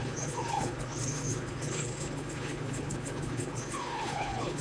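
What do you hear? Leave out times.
English Cocker Spaniel puppy whimpering in short, falling whines over quick snips of thinning shears cutting through its coat. A steady low hum runs underneath.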